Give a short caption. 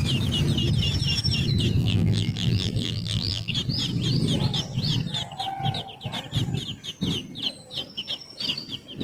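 Nestling birds begging.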